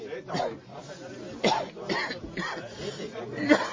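Several people talking in a crowded room, with a man coughing; the loudest cough comes near the end.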